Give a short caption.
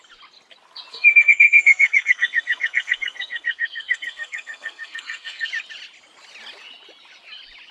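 A rosella giving three bursts of rapid chattering calls: fast runs of sharp, evenly repeated notes that start loud and fade away, with softer chatter in between.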